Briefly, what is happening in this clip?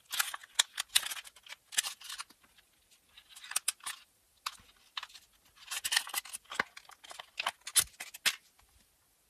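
White paper crinkling and rustling as it is wrapped around a black fountain pen cap and rubbed over it, polishing the cap: irregular scratchy swishes and crackles.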